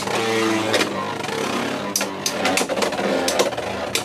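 Beyblade X tops, Driger Slash among them, spinning in a plastic stadium: a steady whir, then a run of sharp clacks as the tops collide, from about two seconds in.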